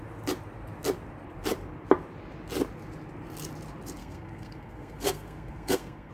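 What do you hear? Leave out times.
Chef's knife slicing rolled leafy greens into thin strips, each stroke ending in a sharp knock of the blade on a wooden chopping board.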